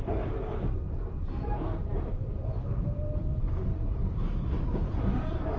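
Small electric commuter train of the Gakunan Railway heard from inside the car, rumbling steadily over the track as it pulls away from a station. A faint motor whine rises in pitch as it gathers speed.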